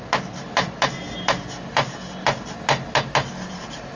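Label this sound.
stylus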